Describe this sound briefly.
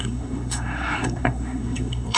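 A person chewing a mouthful of rice soaked in ramen broth close to the microphone, with scattered short clicks of a spoon against a bowl.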